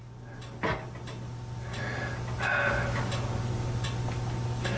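Hands adjusting a weighing scale: a sharp click a little under a second in, then softer scraping and clicking handling sounds, over a low steady hum.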